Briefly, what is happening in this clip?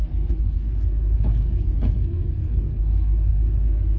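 Car driving on a wet street, heard from inside the cabin: a steady low rumble of engine and tyres with a few light clicks.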